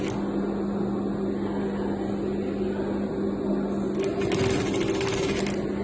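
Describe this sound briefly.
Industrial lockstitch sewing machine with its motor humming steadily, stitching in two short runs.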